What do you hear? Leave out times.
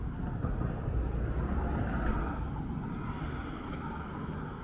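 Road traffic: a vehicle passes along the street.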